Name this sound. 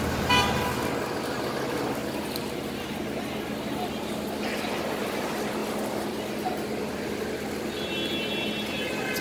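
bus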